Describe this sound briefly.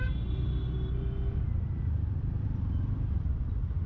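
Heavy city traffic heard from a moving scooter: a steady low rumble.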